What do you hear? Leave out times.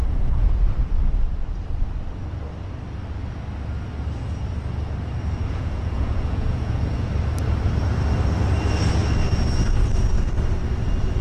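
Single-engine Cessna's piston engine and propeller droning as it flies low overhead.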